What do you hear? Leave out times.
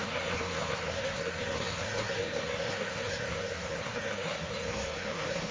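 Rice milling machine running with a steady hum, milled white rice pouring from its outlet chute in a continuous hissing stream.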